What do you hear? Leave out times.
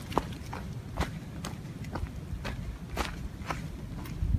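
Footsteps crunching and crackling through dry fallen leaves on a forest trail, an irregular run of sharp crunches.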